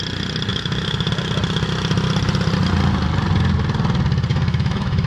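Engine of a large-scale RC aerobatic model plane idling as the plane taxies up close, its low, even pulse growing steadily louder as it nears.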